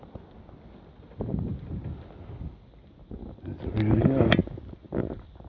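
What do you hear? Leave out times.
Footsteps crunching over rubble and loose boards, with scattered knocks and a few louder thumps.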